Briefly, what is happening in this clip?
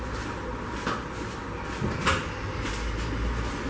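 Kitchenware clinking.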